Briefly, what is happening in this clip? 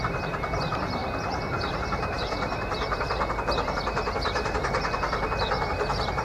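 'Doctor Syn', a one-third-size 4-6-2 Pacific steam locomotive on 15-inch gauge track, running with a fast, even rhythmic beat, along with repeated short high chirps.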